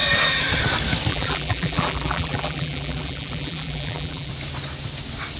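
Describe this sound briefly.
Horse's hoofbeats on soft arena dirt.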